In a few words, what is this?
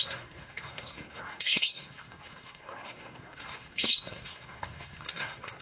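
lovebird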